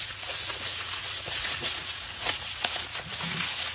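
Plastic bubble wrap rustling and crinkling softly as hands unwrap a package, with scattered small crackles.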